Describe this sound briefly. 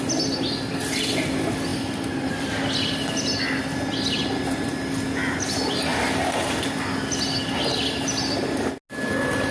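Birds chirping over and over in short, falling calls, over a steady low hum and outdoor background noise.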